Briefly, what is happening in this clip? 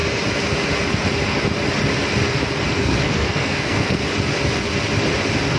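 Bridgeport CNC drilling machine running a drilling cycle under flood coolant: a steady machine hum with a strong hiss of coolant spraying and splashing over the work, unchanging throughout.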